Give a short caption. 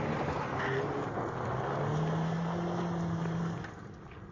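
A car driving past close by on a dirt lot, its engine revving up and easing off under a hiss of tyres on loose dirt.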